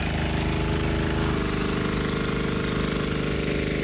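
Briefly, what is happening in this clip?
Recoil-start diesel engine of a high-pressure washer running steadily under load, with the hiss of a foam lance spraying. The engine's pitch shifts slightly a few times.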